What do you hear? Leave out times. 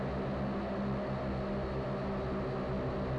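WLToys V222 toy quadcopter's small electric motors and propellers buzzing steadily, heard up close through its onboard camera's microphone.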